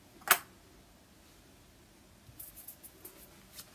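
Hand handling of a cord necklace with wooden beads and a carved rosewood pendant: one sharp click about half a second in, then a run of light irregular clicks and rustles from about halfway on.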